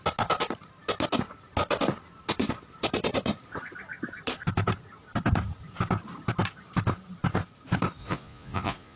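Hammer striking a tack-lifting tool and the wooden sofa frame, sharp blows about two or three a second, often in quick pairs, as old upholstery tacks are knocked out.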